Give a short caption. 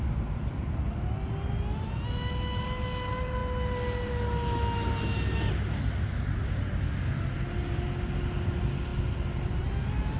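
RC mono hull boat's 3674 2200 kV brushless motor and propeller, on a 4S battery, whining at speed.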